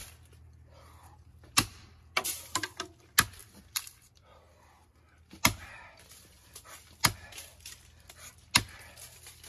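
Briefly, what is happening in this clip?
Heavy axe chopping into the trunk of a 22-inch tree.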